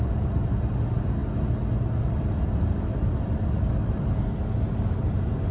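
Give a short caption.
Cabin noise of a Fiat Panda at high motorway speed, about 140–170 km/h: the engine runs hard at around 4,000 rpm under a steady, loud rush of wind and tyre noise.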